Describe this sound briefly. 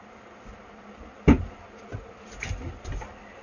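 A few separate knocks and thumps in a quiet room.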